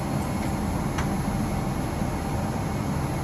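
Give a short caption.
Steady cabin noise inside a Boeing 787-9 in flight.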